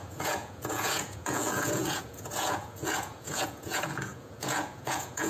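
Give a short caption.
Metal spoon scraping and stirring dry, crumbly soil in a stainless steel saucepan.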